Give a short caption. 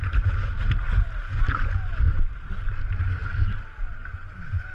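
Loud rushing whitewater of a flooded mountain creek, heard from a camera held at water level by a swimmer in the rapids, with a heavy low rumble and repeated splashing surges as the water breaks over the camera.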